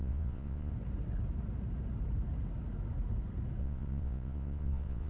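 Steady, loud low rumble of a moving car, road and engine noise.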